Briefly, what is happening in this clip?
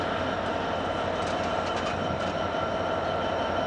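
Class 66 diesel-electric locomotive's two-stroke V12 diesel engine running as the locomotive creeps closer, with a steady high whine over the engine note, growing slowly louder.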